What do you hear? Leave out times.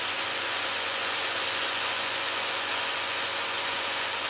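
Ipack YR 700 can body welding machine running steadily: a constant mechanical hum over an even hiss.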